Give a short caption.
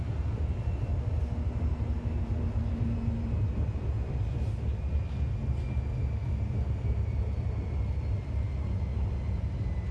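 Electric Forchbahn S18 light-rail train running on street track, heard from the driver's cab: a steady low rumble of wheels on rails, with the electric drive's whine slowly rising and falling in pitch.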